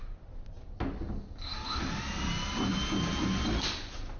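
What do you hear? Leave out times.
A few sharp knocks and clatters of tool handling.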